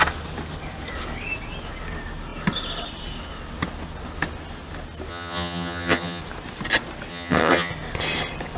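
Scattered light clicks and taps of a plastic washer jet and its hose being handled and pushed into the plastic scuttle panel, with a louder cluster of clicks about seven and a half seconds in.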